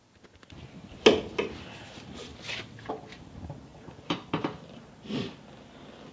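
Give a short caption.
Irregular metal knocks and clunks of a steel suspension control arm being worked into its frame and axle brackets.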